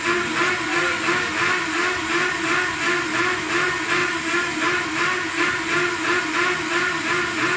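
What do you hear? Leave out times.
Countertop blender running at high speed, pureeing cooked pumpkin and water into soup: a loud, steady motor whir with a regular pulsing churn.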